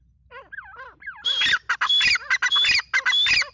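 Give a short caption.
Grey francolins calling. Scattered short calls give way to two long runs of rapid, loud, harsh repeated notes.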